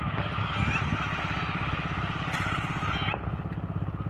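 Engine running steadily with a regular beat of about ten pulses a second. There is a short, sharp click about three seconds in.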